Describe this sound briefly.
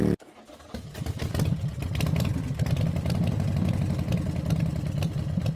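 Motorcycle engine revving.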